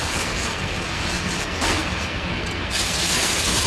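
Bubble wrap and a clear plastic bag crinkling and rustling faintly as a football helmet is unwrapped by hand, with one sharp click a little under two seconds in.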